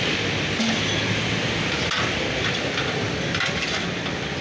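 Four sharp metal knocks, about one every second and a half, as a car seat frame part is handled and knocked about, over a steady low engine-like rumble.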